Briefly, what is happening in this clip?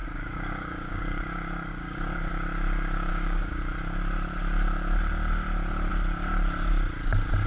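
A 160 cc pit bike engine revving up and down as the bike is ridden through mud, with the pitch rising and falling repeatedly.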